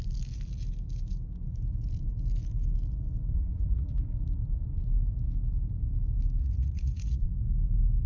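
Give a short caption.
A low, steady rumbling drone that slowly grows louder.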